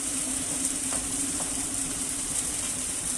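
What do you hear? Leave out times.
Onion-tomato masala frying in oil in a nonstick kadai: a steady sizzling hiss with a few faint ticks, over a low steady hum.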